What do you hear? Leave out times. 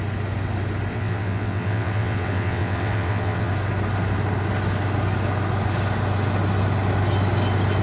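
Komatsu D85EX crawler bulldozer's six-cylinder diesel engine running under load as it pushes loose earth and rock, with a steady clatter from the steel tracks and stones.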